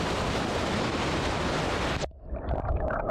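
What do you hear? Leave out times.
Rushing shallow stream over rocks, heard as loud full hiss.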